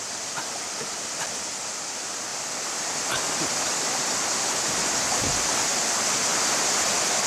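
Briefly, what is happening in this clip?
Whitewater rapids rushing over rocks, a steady hiss of water that grows gradually louder, with a few light knocks and low thumps over it.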